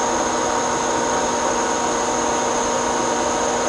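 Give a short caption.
Steady hiss with a faint, constant electrical whine of several fixed tones.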